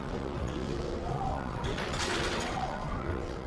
Soundwalk on Hastings lovely 'new' minimalist pier, inside the arcades and out onto the Pier itself. Recorded with a Marantz PMD661 with Lom Usi Pro mics. Mounted inside a backpack with mics poking through top with a 'dead kitten' style wind cover for stealth purposes.
Bank Holiday Weekend, 2019